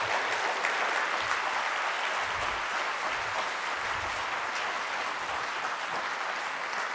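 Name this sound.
applause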